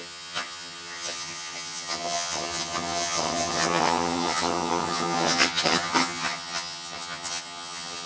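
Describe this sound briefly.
Skateboard wheels rolling over a concrete deck, growing louder as the boards pass.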